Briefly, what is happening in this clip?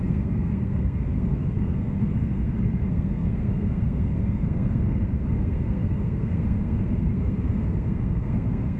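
E2 series Shinkansen car running at speed, heard from inside: a steady low rumble of wheels on rail and running gear, with faint steady whines above it.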